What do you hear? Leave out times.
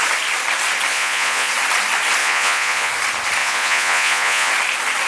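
Audience applauding: a dense, steady round of clapping that breaks out suddenly right after a rhetorical punchline.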